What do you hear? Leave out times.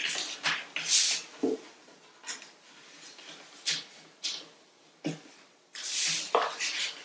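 Paper being folded by hand into an origami piece on a tabletop: irregular crinkling and rustling with sharp creasing sounds and light taps, starting suddenly and going on in uneven bursts.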